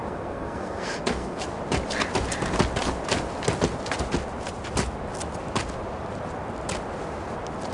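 Footsteps of several people walking over gravelly dirt ground: faint, irregular steps.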